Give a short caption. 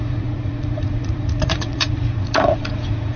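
Scattered small metallic clicks and clinks, about five, from handling a cassette deck's metal plate and tiny screws during reassembly, over a steady low hum from a computer's CPU fan.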